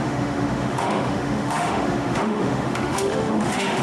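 A snack vending machine's delivery bin rattling and knocking, about five times at even spacing, as an arm reaches in and gropes for a snack, over a steady electrical hum.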